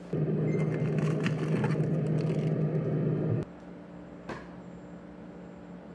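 A freezer compartment of a top-freezer refrigerator being opened and rummaged: a loud, steady rushing noise with crackles of handled frozen packaging for about three seconds, cut off suddenly, then the freezer door shutting with a single click about a second later. A faint steady hum runs underneath.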